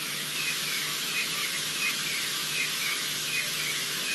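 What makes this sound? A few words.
bird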